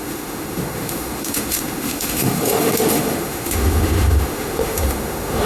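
A dive watch's metal link bracelet and folding clasp being handled, giving a few faint metallic clicks and clinks, with soft handling bumps about four seconds in.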